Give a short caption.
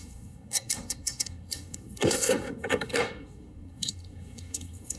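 Metal hand tools clinking and rattling as they are picked up and handled over an open steel tool-chest drawer.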